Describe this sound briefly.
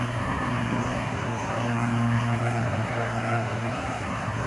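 Metro-North electric commuter train pulling away from the station, heard as a steady low hum, with a few faint high chirps.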